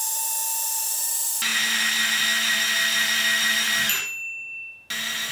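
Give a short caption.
A LEGO electric motor drives the train's pinion along a toothed rack: a steady, drill-like whine with gear chatter. It breaks off briefly.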